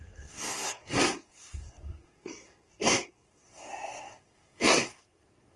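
Three short, sharp breaths or sniffs close to the microphone, about two seconds apart, with softer breathing and faint low handling bumps between them.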